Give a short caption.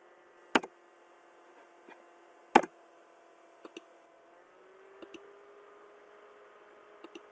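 Sharp clicks of a computer mouse button, a dozen or more scattered irregularly, several in quick pairs, over a faint steady electrical hum.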